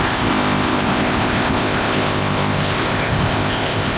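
Fast whitewater river rapids rushing over boulders: a loud, steady rush of water.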